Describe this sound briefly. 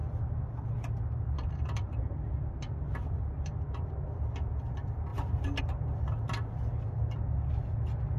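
Scattered metal clicks and light knocks as tools and parts are handled under a truck's engine during refitting of the oil pick-up tube, over a steady low hum.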